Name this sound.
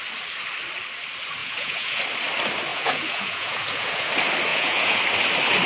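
waves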